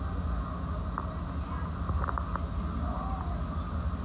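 Steady low rumble of a ferry boat's engine underway on open water, with a few short sharp ticks about a second in and again around two seconds in.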